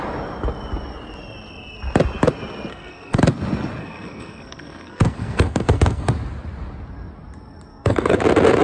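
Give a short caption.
Fireworks display: aerial shells bursting overhead in irregular clusters of sharp bangs.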